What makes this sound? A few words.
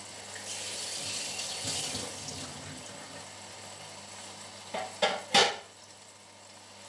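frying onion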